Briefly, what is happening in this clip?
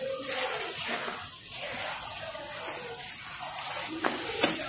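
Hands squeezing and crumbling lumps of sand-cement in a plastic tub of water: wet gritty crackling and sloshing as the lumps break down into slurry.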